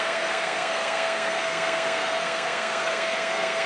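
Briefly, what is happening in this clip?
A motor or fan running steadily: a constant mid-pitched whine over an even, airy hiss.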